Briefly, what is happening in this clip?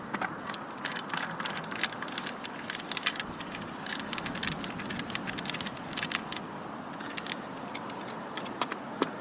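Plastic and brass hose fittings clicking and scraping as they are handled and screwed together by hand, with irregular sharp clicks and a few louder knocks of parts against each other.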